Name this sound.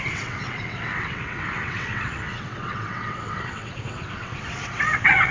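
rooster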